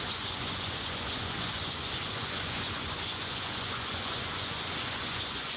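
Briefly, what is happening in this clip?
Steady rainfall on tree leaves and the ground, an even hiss scattered with many small ticks of individual drops.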